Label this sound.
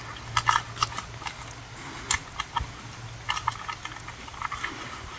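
chewing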